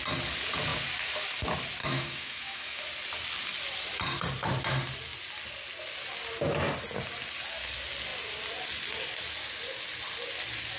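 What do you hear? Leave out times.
Chicken pieces with onion, peppers and tomato sizzling in a metal pot.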